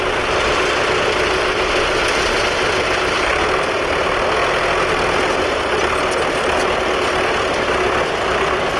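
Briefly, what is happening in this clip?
Diesel engines of a small crawler bulldozer and a Hyundai dump truck running as the dozer tows the stuck truck.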